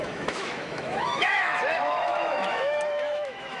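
Crowd of marathon runners at the start line: a single sharp bang about half a second in, then several voices whooping and cheering, with rising and held shouts.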